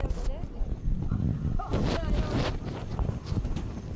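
Short bursts of people's voices without clear words, amid scattered sharp clicks and knocks.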